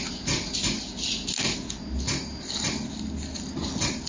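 Leafy salad greens being torn by hand and dropped into a bowl: a string of short, crisp crackles at irregular intervals, the loudest about one and a half seconds in.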